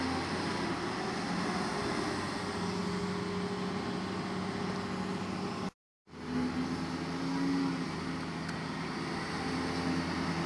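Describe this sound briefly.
Doosan 140W wheeled excavator's diesel engine running steadily under hydraulic load while it digs and swings buckets of soil.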